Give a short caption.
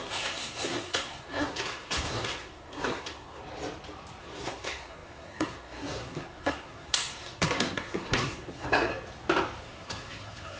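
Metal food can being opened with a can opener and handled at a kitchen counter.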